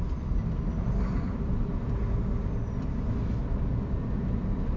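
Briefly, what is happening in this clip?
Scania truck's diesel engine running with a low, steady rumble, heard from inside the cab while driving.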